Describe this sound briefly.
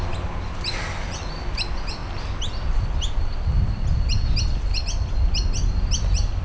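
Small birds chirping repeatedly in the trees.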